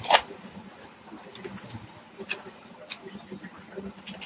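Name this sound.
handling noise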